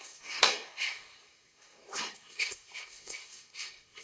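Small dog barking once sharply about half a second in, then giving a few fainter yips.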